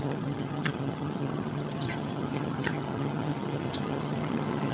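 Long-tailed macaque chewing food: a scattering of small crunches and clicks, about half a dozen over a few seconds, over a faint steady background noise.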